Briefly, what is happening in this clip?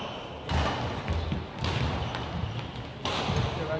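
Badminton play on an indoor court: sharp, irregular cracks of rackets hitting a shuttlecock and the thuds of players' footfalls on the court, over indistinct chatter from people in the hall.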